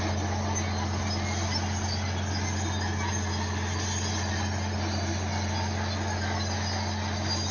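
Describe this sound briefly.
Crawler tractor's diesel engine running steadily under load as it pulls a deep plough through dry soil, with the noise of its steel tracks.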